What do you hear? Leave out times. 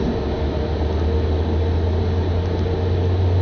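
Tram running on its rails, heard from inside just behind the driver's cab: a steady low hum with rolling noise and a steady higher tone, growing a little louder.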